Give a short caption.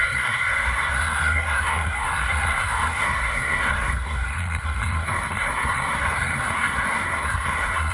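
Formula Vee race car's air-cooled Volkswagen flat-four engine running hard at racing speed, heard from the cockpit. The revs rise and fall as the car works through the corners.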